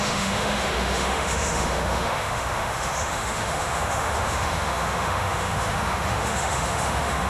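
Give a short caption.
Outdoor ambience.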